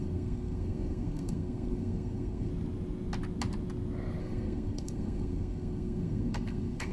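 Computer mouse and keyboard clicks: a handful of sharp single clicks spread unevenly a second or so apart, over a steady low electrical hum.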